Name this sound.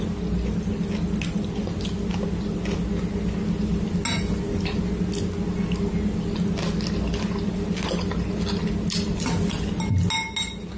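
cutlery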